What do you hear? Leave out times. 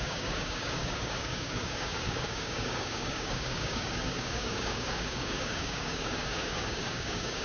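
Waterfall.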